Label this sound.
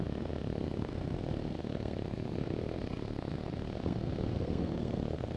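aircraft engine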